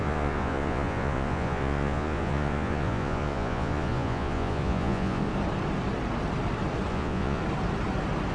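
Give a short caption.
Heavy typhoon rain pouring steadily onto paved road and pavement: a dense, even hiss that stays at the same level throughout.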